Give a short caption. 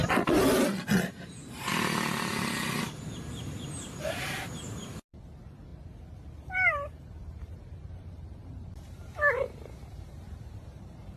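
A lion's roar tails off in a few rising and falling moans.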